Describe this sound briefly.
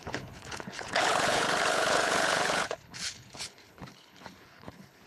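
Airsoft electric gun firing full-auto bursts.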